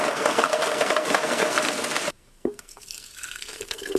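Ninja Professional 1100-watt countertop blender running loud and steady, blending a protein shake, and cutting off suddenly after about two seconds. Then quieter sounds of the shake being poured from the blender jug into a glass jar.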